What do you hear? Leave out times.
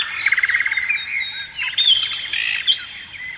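Many birds chirping and singing at once, short overlapping chirps and trills with no pause.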